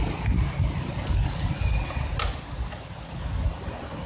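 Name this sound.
vehicle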